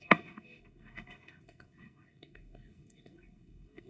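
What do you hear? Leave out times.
Soft whispering, with small handling noises as makeup is swatched.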